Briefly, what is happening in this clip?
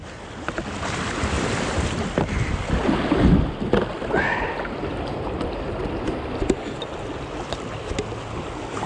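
River water rushing and churning around a kayak running a stretch of rapids.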